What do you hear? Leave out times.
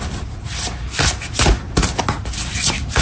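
A deck of oracle cards being shuffled by hand: a run of faint, irregular clicks and flicks as the cards slide and snap against each other.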